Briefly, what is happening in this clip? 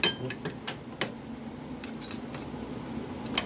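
Whitney hand-lever punch being worked to punch washers from sheet brass: scattered light metallic clicks and clinks.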